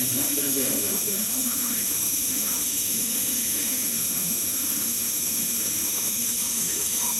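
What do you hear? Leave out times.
Electric tattoo machine buzzing steadily as the needle works lettering into the skin of a forearm.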